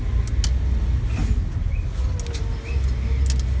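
Steady low rumble of a Toyota car's engine and tyres heard from inside the cabin while driving, with a few light clicks and rattles.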